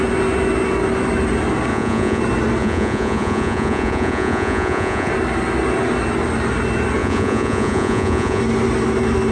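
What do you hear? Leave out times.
Steady machine noise, a continuous whirring hum with a few faint steady tones running through it and no breaks.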